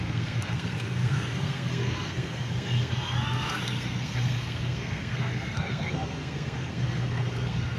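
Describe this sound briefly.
Busy street ambience.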